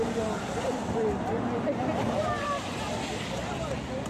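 Voices of a group of people chattering while walking, over a steady hiss from rain and traffic on a wet street.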